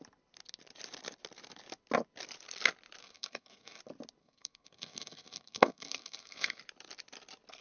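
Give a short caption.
Plastic treat bags and small sachets crinkling and rustling in the hands, broken by many sharp clicks and taps as hamster treats are tipped into a small glass dish and packets are packed into a clear plastic storage box.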